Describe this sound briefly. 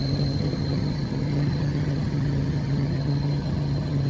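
Single-engine propeller light aircraft in flight, heard from inside the cockpit: the engine and propeller run steadily as a constant low drone, with a thin steady whine high above it.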